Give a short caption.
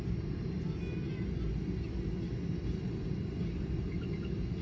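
Steady low rumble inside the cabin of a jet airliner taxiing on the ground after landing.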